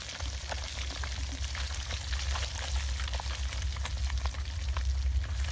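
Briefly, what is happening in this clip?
Fish frying in hot oil.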